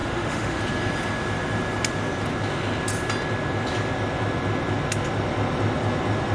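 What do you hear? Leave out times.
An EMD SW9 switcher's diesel engine running with a steady low throb, getting louder as the locomotive rolls slowly closer. A few sharp clicks come through over it.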